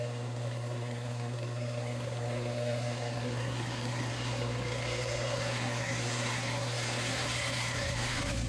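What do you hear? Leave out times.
Bench polishing motor running steadily with a felt buffing wheel while a gold-filled pocket watch case is held against it for polishing, a low hum with a faint wavering whine.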